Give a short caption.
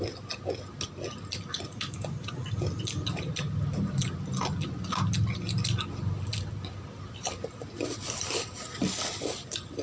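Close-up chewing of crunchy raw green mango slices: a steady run of crisp crunches and wet mouth clicks.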